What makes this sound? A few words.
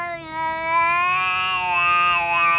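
cat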